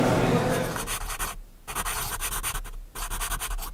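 A dry scratching sound in rapid short strokes, starting about two seconds in and breaking off briefly just after three seconds. Before it there is only faint room tone.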